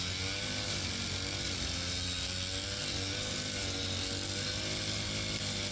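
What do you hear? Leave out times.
Engine of a motorized grass cutter (brush cutter) running steadily, its pitch wavering slightly as it works.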